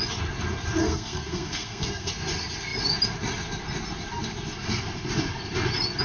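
Freight train of covered hopper cars rolling slowly past: a steady rumble of steel wheels on rail with scattered clicks and clacks.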